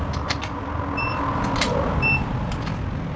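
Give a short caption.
Hand ratchet wrench clicking as rocker-arm studs are run down into a Pontiac V8 cylinder head.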